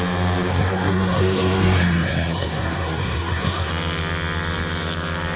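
Racing Yamaha Mio scooters' single-cylinder four-stroke engines at full throttle down a drag strip, a steady high-revving drone that drops in pitch about one and a half seconds in as they pass.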